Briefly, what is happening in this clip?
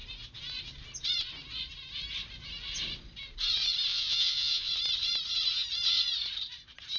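Zebra finches calling.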